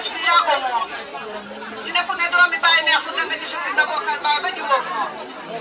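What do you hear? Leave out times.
Several people talking and chattering, with overlapping voices.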